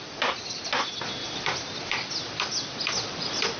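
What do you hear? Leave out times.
Hammer blows on a bamboo ridge pole, fixing it along a bamboo roof.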